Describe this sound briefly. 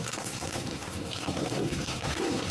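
Chunks of tinda (Indian round gourd) sizzling in hot gingerly oil in a clay pot, with scattered crackles and a wooden spatula stirring them.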